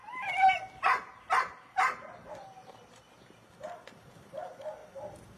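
A dog barking: a drawn-out, wavering bark-whine in the first second, then three sharp barks about half a second apart, followed by a few fainter, shorter calls near the end.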